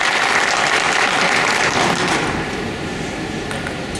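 Audience applauding, dying away about two and a half seconds in.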